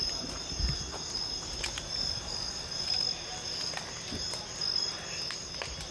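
Steady chorus of crickets trilling, with a few sharp pops and cracks from the burning house, the loudest near the end.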